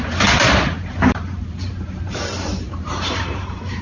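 Thumps and scuffling of a man and a small boy play-fighting, with a cluster of knocks in the first second and another short thump just after, then quieter rustling.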